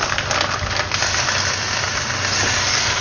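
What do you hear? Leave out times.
Curry sizzling in a hot wok as base curry sauce is poured in.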